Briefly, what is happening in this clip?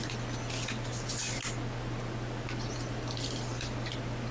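Trading cards and a rigid plastic top loader being handled.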